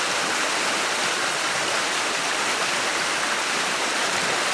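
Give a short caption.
Fast, shallow stream rushing and churning over its bed, a steady, even rush of water.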